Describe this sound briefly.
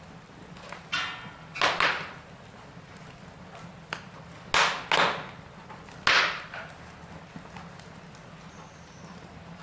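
Wood logs burning in an open fireplace: irregular sharp crackles and pops, some in quick pairs, over a faint steady hiss.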